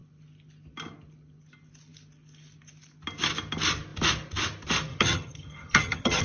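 Orange peel being zested on a metal box grater: after a quiet start, a quick run of rasping strokes begins about two and a half seconds in as the orange is rubbed up and down the grater.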